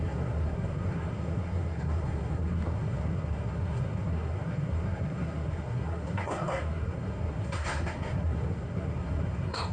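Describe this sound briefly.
A metal spatula and a metal bowl clink against a stainless steel frying pan as vegetables are stir-fried. About nine sharp clinks come at uneven intervals over a steady low hum.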